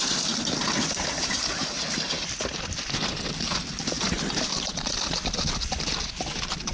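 Horses' hooves clip-clopping at a walk on a sandy, gravelly dirt track: a run of short, uneven knocks.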